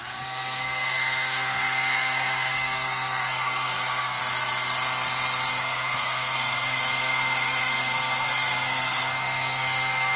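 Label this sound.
hair trimmer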